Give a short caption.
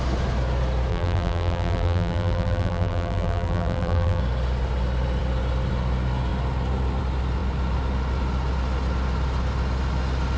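Diesel engine of a Kubota DC-105X combine harvester running steadily.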